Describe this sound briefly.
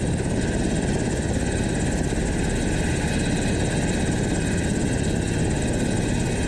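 Steady running of a UH-60 Black Hawk helicopter's engines and rotor.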